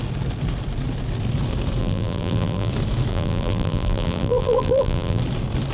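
Heavy rain falling on a car's roof and windscreen, heard from inside the cabin over the car's low steady hum. A brief wavering voice sound cuts in about four seconds in.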